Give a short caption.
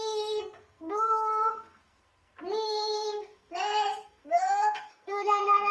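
A young girl singing a simple tune in short held notes, most of them on one steady pitch.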